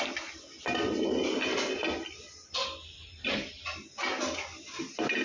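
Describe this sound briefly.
Metal spoon scraping and clinking against a cooking pot in a series of short, irregular bouts, as the steamed biryani rice is turned over and dished out.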